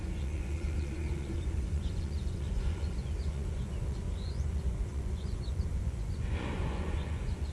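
Outdoor background noise: a steady low rumble with faint, scattered high chirps, and a soft hiss that swells briefly about six and a half seconds in.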